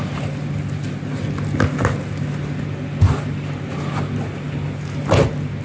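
Soft, sticky egg-streaked dough being kneaded by hand in a plastic bowl: the mass is lifted and slapped or pressed back down, giving a few short wet slaps, the loudest near the end.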